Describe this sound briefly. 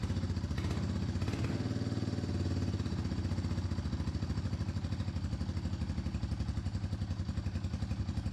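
Honda ATC 250ES Big Red three-wheeler's air-cooled single-cylinder four-stroke engine idling steadily with even, rapid exhaust pulses. It has just been started for its first run after a clutch, clutch springs and one-way bearing rebuild, and is running to check the new case gasket for oil leaks.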